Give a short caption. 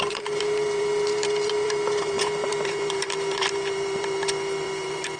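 Scattered light clicks and taps of hand tools and a wooden board being handled on a wooden workbench, with a small square and pencil set against the board to mark out tenons. A faint steady hum runs underneath.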